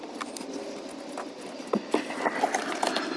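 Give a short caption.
Hands working loose the plastic dash trim and the rubber door weatherstrip of a Ram 2500: rustling and rubbing with a few sharp clicks.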